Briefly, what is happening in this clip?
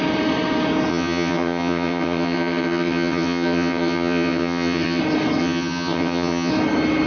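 Battery-powered DeWalt cordless vacuum running steadily with a constant whine as its hose nozzle is drawn along carpet, picking up debris from cutting a hole in a door.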